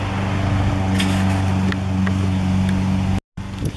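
A motor running steadily, a low even hum with a few faint clicks; the sound cuts out for a moment near the end.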